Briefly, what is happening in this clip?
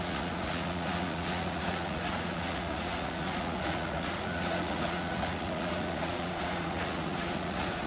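Steady low hum of a boat's engine running, under wind and water noise.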